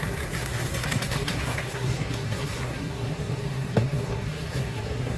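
Chilled water pouring in a thin stream into a glass of ice and juice, filling it; the pour stops partway through. A single light knock follows about four seconds in.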